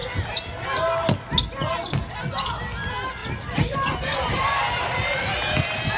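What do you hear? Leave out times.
Basketball dribbling and bouncing on a hardwood court, with sneakers squeaking in short high chirps and players calling out on the floor.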